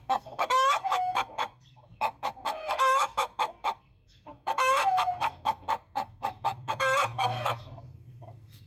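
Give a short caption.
A domestic hen cackling.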